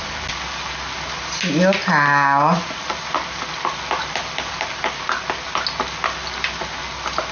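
Shredded vegetables frying in a hot pan with a steady sizzle. From about two and a half seconds in, sharp crackles and pops come several times a second as light soy sauce is poured into the pan.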